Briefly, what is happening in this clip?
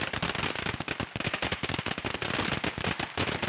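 A long string of firecrackers going off in rapid, unbroken bangs with no let-up.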